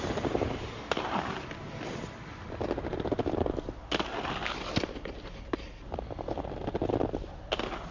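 Aggressive inline skates' hard urethane wheels rolling over rough concrete, with a scraping hiss at the start and several sharp clacks of the skates landing or striking the ledge.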